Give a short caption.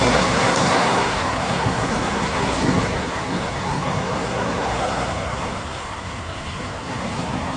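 A four-wheel-drive ute drives through muddy water, its engine running low under the rush of splashing.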